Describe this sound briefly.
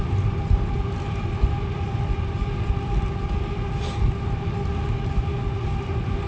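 Bicycle riding along a paved trail.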